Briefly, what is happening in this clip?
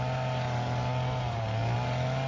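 Stihl two-stroke chainsaw at full throttle cutting through a large wooden beam. The engine pitch dips and recovers several times as the chain bogs down under load.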